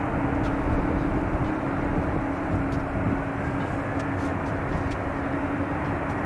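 Jet engine noise from a Boeing 747-400 with Rolls-Royce RB211 engines rolling out along the runway after touchdown: an even, steady rushing sound with a constant low hum running through it.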